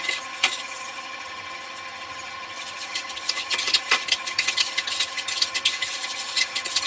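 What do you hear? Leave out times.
Hands breading a chicken breast: a few scattered taps and clicks.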